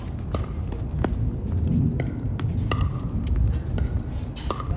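Tennis ball being struck with rackets and bouncing on a hard court during a rally: a handful of sharp, separate pops spread over a few seconds. There are a few short squeaks in between, over a steady low rumble.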